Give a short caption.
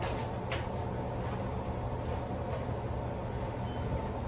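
Steady hum inside a standing electric train, its onboard equipment running with a constant tone while the car stays still.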